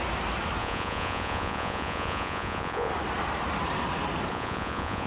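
Steady hum of city road traffic heard from high up, a continuous wash of distant cars. A single short sharp sound stands out about three seconds in.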